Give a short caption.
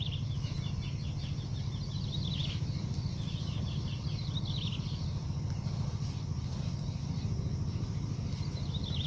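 Rural field ambience.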